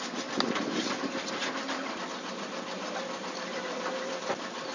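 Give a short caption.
Hand trowel scraping and smoothing wet cement mortar on a concrete column's moulding, with scattered light taps of the tools against the concrete.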